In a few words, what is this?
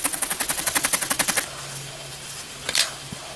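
felting needle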